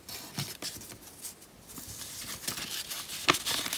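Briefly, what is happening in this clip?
Sheet of origami paper being handled and folded by hand: faint, irregular rustling and crinkling, broken by short sharp crackles as creases are pressed.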